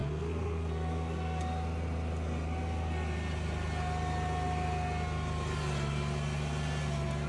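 John Deere 2305 subcompact tractor's three-cylinder diesel engine running hard, worked heavily by pulling a single 14-inch moldboard plow through the ground. Its pitch dips and picks back up right at the start, then holds steady.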